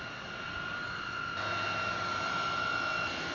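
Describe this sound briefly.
Jet turbine running steadily: a loud rush of engine noise under a high, constant whine.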